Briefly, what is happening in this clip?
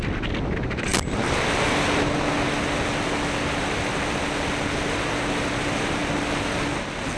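Wind rushing over the onboard camera's microphone on a Radian RC glider in flight.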